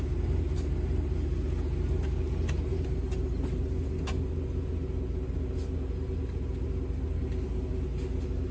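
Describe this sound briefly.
Small shuttle bus engine idling, a steady low rumble, with scattered light clicks and knocks as passengers climb aboard.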